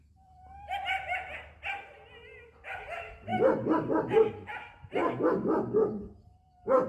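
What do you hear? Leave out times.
A dog barking over and over in irregular runs, some barks drawn out into short high calls.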